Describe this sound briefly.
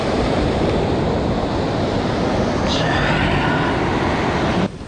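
Surf washing onto a sandy beach, with wind buffeting the microphone.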